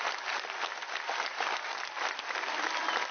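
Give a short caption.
Large concert audience applauding: dense, steady clapping from many hands.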